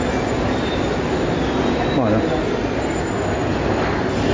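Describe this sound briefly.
Steady background din inside a busy food hall.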